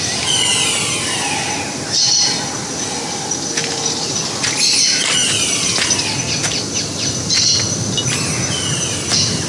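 Tropical forest ambience: birds call with repeated short chirps and falling whistles every few seconds over a steady high insect hum. A few sharp clicks come in the middle.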